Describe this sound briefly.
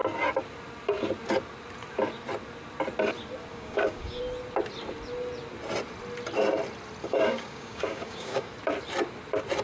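Honeybees buzzing around an open Langstroth hive, with a faint steady hum coming and going, while wooden hive boards and boxes are handled. The handling gives many short knocks and scrapes, as the wood is worked with a hive tool.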